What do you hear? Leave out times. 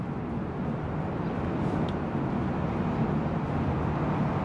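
Steady outdoor road-traffic noise, a broad rushing hum with a low drone underneath, growing gradually louder.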